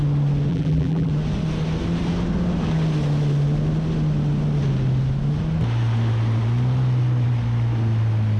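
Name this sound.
jet ski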